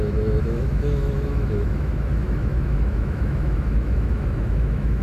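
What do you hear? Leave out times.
Steady rumble inside the cabin of a Mitsubishi Pajero cruising on a wet road: engine drone mixed with tyre noise on the wet asphalt.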